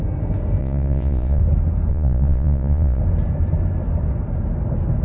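Engine and road noise inside the cab of a Ford Expedition driving at about 40 mph, its V8 turning around 2,000 rpm with a steady low sound.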